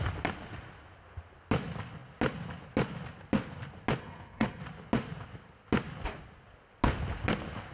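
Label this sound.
fireworks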